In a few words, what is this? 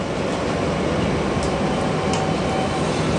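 subway train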